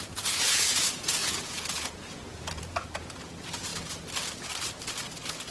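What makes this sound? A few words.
foil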